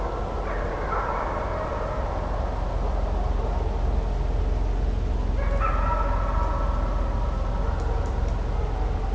Heide, Dresden, Deutschland - Wolf, Wölfe Heulen!?
ein wirklich beeindruckendes Wolfs-singen, mit jungen Wölfen, wie erklärt wurde.
das tonschnipsel ist original, ohne bearbeitungen. man hört schön den regen. ist vom jörg "düse" düsterhöft er ist begeisterter hobbyornithologe und hat das quasi "mitgenommen" als beifang. dresdner heide, zw. langebrück/radeberg, gehört ri. radeberg/arnsdorf. ende märz um sechse :-)